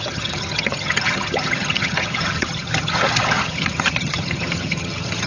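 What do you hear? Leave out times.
Muddy water pouring and trickling through a narrow drainage channel.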